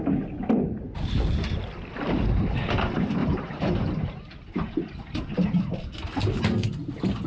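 Wind buffeting the microphone and water slapping against an aluminium boat hull, with a few sharp knocks.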